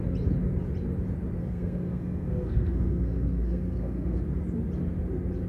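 Steady low outdoor rumble with a constant low hum, and faint, scattered short high chirps.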